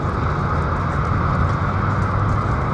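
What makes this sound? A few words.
vehicle engine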